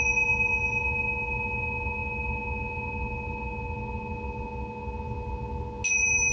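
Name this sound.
chime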